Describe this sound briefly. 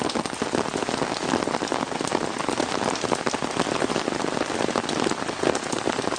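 Steady rain falling on dense garden foliage and drumming on an umbrella held overhead: a dense, even spatter of drops that does not let up.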